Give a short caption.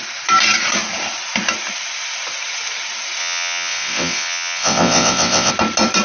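Chicken frying in a pot with a steady sizzle, while a spatula scrapes and knocks against the pot's metal sides many times during stirring.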